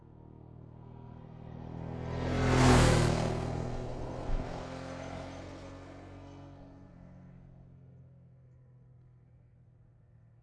sounds of triumph bonneville speedmaster motorcycle stereo
various sounds of a bonneville speedmaster motorcycle
bonneville, motorcycle, speedmaster